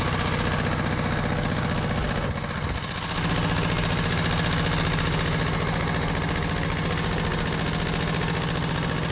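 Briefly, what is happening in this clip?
Tractor engine running steadily, heard up close from the trailer it pulls.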